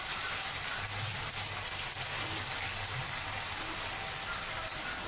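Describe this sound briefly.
Paneer cubes frying in hot oil in a kadai: a steady sizzling hiss with fine crackles.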